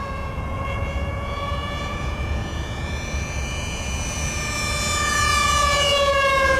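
Twin electric ducted fans of an RC SR-71 Blackbird jet whining in flight. The whine climbs in pitch, grows loudest about six seconds in, then drops in pitch as the jet passes by.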